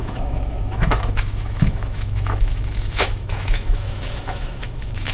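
Cardboard packing boards from a mailer being handled and pulled apart by hand: faint tearing and rustling, with a few sharp clicks, the loudest about three seconds in.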